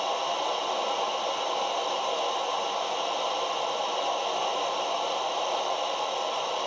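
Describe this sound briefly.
Primus EtaPower MF stove burning canister gas at a steady flame: an even, unbroken hiss from the burner, with a pot of water on it nearing the boil.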